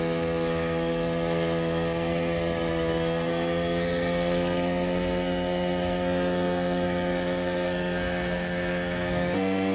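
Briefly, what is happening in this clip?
Mosquito Air homebuilt helicopter's engine and rotor running in flight, heard from onboard.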